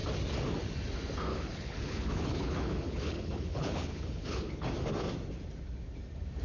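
Heavy trucks rolling off a ferry's steel loading ramp: a steady low engine rumble with repeated, irregular metallic clanks as the wheels cross the ramp plates.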